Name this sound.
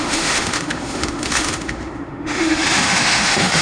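banana chips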